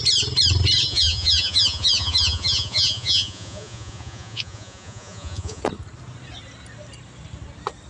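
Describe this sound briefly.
Birds chirping in the open.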